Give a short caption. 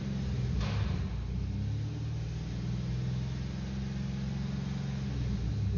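Holden Commodore SS 6.0-litre V8 revved while parked.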